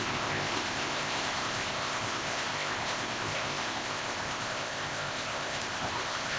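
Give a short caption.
Rain falling steadily on a pond and the surrounding palms and foliage: an even, continuous hiss.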